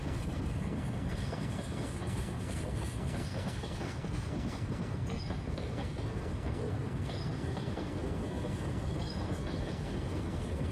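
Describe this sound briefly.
Freight cars rolling past close by: a steady rumble of steel wheels on the rails with clickety-clack over the rail joints.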